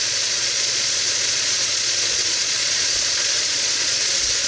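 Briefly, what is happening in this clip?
Marinated piece of meat sizzling in a black steel pan.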